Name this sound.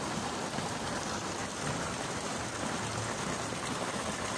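rain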